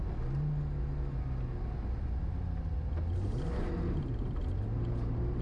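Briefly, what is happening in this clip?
VAZ 2105 rally car's four-cylinder engine revving hard under load, the pitch climbing and dropping several times through gear changes and lifts.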